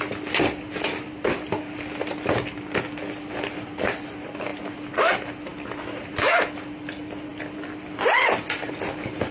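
Zipper on a handmade handbag being pulled, in short strokes, amid rustling of the bag's plastic-covered fabric as it is handled; three louder zip strokes come about halfway through and near the end.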